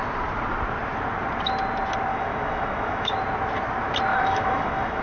Pressing a doorbell
ringing a doorbell from the outside
bell, creaking, field-recording